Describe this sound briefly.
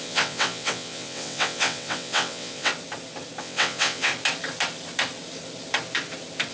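A cooking utensil clacking and tapping against a frying pan in irregular clusters as ground beef is chopped up while it fries, over a steady sizzle.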